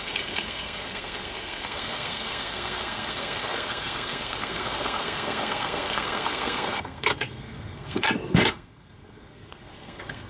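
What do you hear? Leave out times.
Garden hose spray nozzle jetting water onto bare dirt and debris.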